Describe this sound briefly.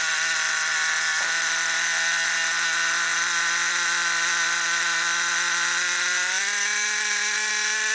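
HoBao Hyper 10SC's .18 nitro engine running on a cold start with a steady high note.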